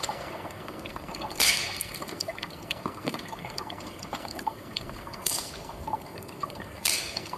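Four sharp clicks, spaced irregularly a few seconds apart, over faint background noise; the second is the loudest and rings briefly.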